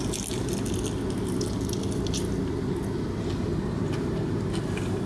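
A person biting into a fried chicken hot wing and chewing it, with soft wet mouth clicks and smacks scattered through, over a steady low hum.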